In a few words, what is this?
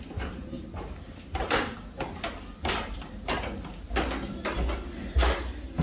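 footsteps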